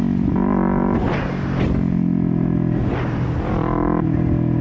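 Motorcycle engine running under the rider, its pitch shifting up and down as the throttle changes, with a change in tone about four seconds in.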